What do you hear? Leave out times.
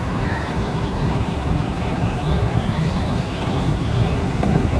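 Songbirds singing and chirping in woodland over a low steady rumble.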